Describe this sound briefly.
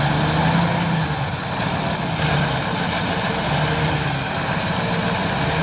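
Diesel engine of a heavily loaded dump truck revving up and down repeatedly as it strains to pull free from soft ground where it is stuck.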